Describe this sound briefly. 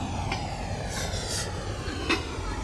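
Outdoor crowd noise: indistinct voices over a steady low rumble, with a slow, falling whoosh through the whole stretch and a couple of short clicks.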